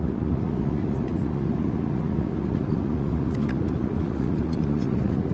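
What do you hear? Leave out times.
Steady low rumble of an airliner cabin in flight.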